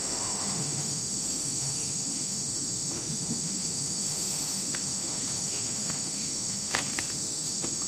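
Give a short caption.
Steady, high-pitched insect chorus, several even, shrill tones held without a break, with a few faint clicks.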